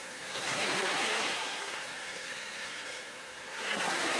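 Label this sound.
ocean waves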